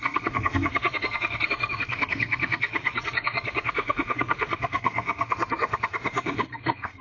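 A frog calling in a fast, even pulsing trill that breaks off about six and a half seconds in, leaving a fainter steady high tone.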